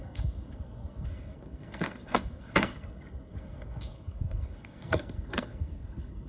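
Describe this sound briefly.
Cardboard product boxes and plastic blister packaging handled on a wooden table: scattered light taps, clicks and rustles at an irregular pace.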